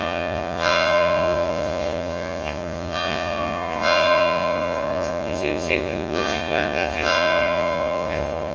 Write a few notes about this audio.
Lyon, Cathédrale Saint-Jean, an old minidisc recording from 1999.